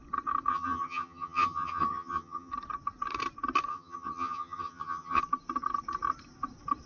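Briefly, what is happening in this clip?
Bicycle rattling and clicking as it rolls along the road, the clicks coming irregularly, over a steady high-pitched whine.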